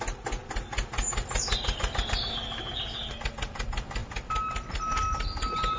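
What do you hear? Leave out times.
Tractor engine running, a fast even chatter of firing pulses over a low rumble.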